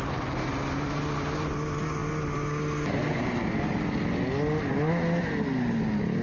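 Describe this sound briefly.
A 2021 Polaris Switchback Assault 850 snowmobile's two-stroke twin engine running under way with a steady drone.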